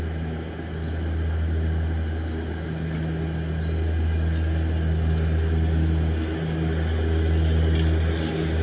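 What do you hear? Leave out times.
EGO battery-electric zero-turn mower running, its motors making a steady hum that grows louder as it drives closer.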